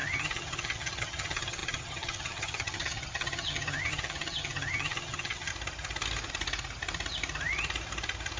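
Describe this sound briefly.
Tractor engine idling with a steady knocking rumble, with short rising chirps now and then over it.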